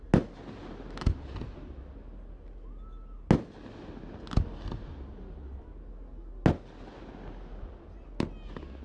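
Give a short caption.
Fireworks display.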